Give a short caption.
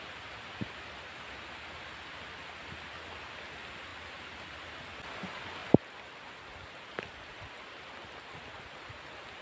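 Heavy rain falling on open water and grass.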